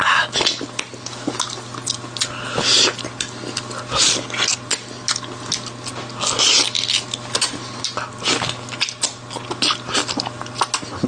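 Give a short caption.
Close-miked eating sounds: a man biting, chewing and slurping boiled beef coated in spicy garlic sauce, with wet smacks and short sucking bursts coming again and again. A steady low hum runs underneath.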